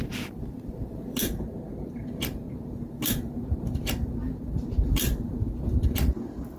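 A series of sharp clicks at irregular intervals, about eight in all, over a faint low hum.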